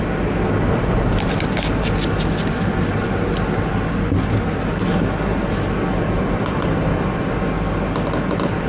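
Scattered light clicks and taps of small hand tools being handled on the workbench, with a dull knock about halfway through, over a steady low hum.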